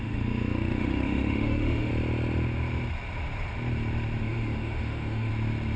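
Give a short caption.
Twin-cylinder adventure motorcycle engine pulling steadily up a gravel road, heard from on the bike with wind and tyre noise.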